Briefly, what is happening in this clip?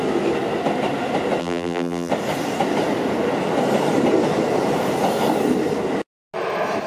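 Hokuso Railway electric commuter train pulling out of the station.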